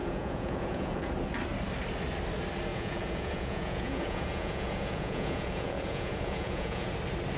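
Coal train hauled by GE C44AC (AC4400CW) diesel-electric locomotives, moving during unloading: a steady, loud rumble of the locomotives' V16 diesel engines and the rolling coal cars.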